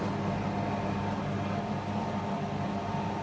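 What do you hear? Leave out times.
Steady hum of a running kitchen appliance motor, a low drone with a few fixed tones above it, unchanging throughout.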